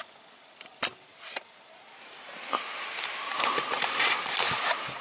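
The plastic switch of a small battery-powered LED light clicking a few times, the loudest click about a second in as the light goes off. From about halfway through, fabric rustles and crinkles with small clicks, growing louder as a sleeping bag is moved.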